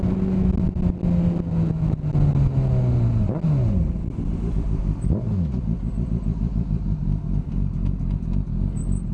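Sport motorcycle engine as the bike slows: its note falls steadily, jumps up in a few quick sweeps around three and a half seconds in as it is shifted down, then settles to a low, steady running sound as the bike pulls over and stops.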